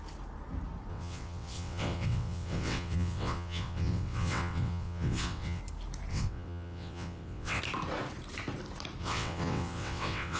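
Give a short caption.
Hands squishing and kneading clear slime in a stainless steel bowl.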